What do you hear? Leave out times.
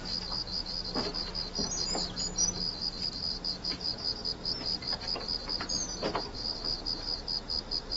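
Crickets chirping steadily in a fast, even pulse.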